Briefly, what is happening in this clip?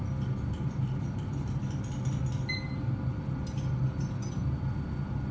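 Steady low hum of lab machinery.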